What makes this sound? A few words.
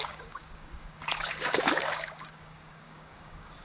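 fish splashing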